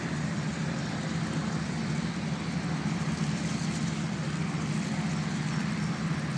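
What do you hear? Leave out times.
Radial piston engines of taxiing warbirds, a de Havilland Caribou transport and T-6 Texan trainers, running in a steady low drone.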